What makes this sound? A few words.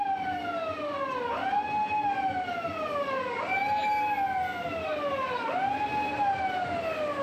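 siren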